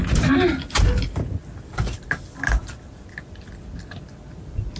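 A cat crunching dry food from its dish: irregular crisp crunches, louder and closer together in the first three seconds, then fainter and sparser.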